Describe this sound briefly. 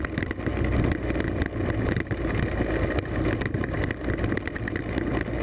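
Classic scooter's small two-stroke engine running at a steady cruise while riding on a gravel road, with a loud, constant rumble and crackle from the road and the ride.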